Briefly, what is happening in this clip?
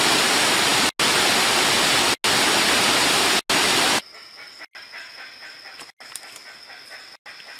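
Rushing water of a rainforest stream tumbling over rocks.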